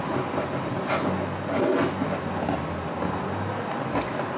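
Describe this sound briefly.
Hands kneading and squeezing sticky glutinous rice-flour dough in a glass bowl.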